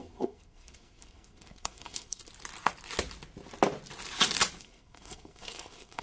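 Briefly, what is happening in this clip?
Black plastic mailer bag and its packing tape being torn open and crinkled by hand: irregular crinkling with several louder rips.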